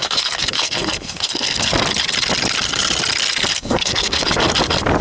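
Hand plane cutting across a wooden tabletop in quick, short strokes, a rasping hiss of shavings coming off, taking down the high edges to flatten a cupped board. The strokes pause briefly about three and a half seconds in, then a few more follow before they stop.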